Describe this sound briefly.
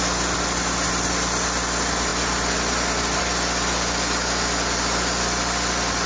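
Wood-Mizer LT40 band sawmill's engine running steadily at a constant speed, with a steady hum over it.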